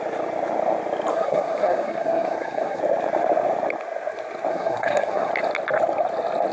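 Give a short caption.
Muffled underwater ambience: a steady rush of water noise, with a few scattered sharp clicks.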